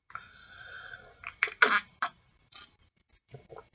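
A person sipping cola from a glass: a soft slurp, then a quick run of swallowing gulps and wet mouth clicks about two seconds in, with a few fainter clicks after.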